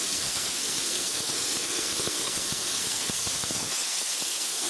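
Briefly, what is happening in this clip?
Soda blaster (TESI 40 Eco Line) running: a steady, loud hiss of compressed air and soda abrasive from the hand-held nozzle, blasting the surface of weathered wood.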